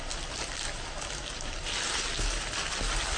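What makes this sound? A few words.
plastic bag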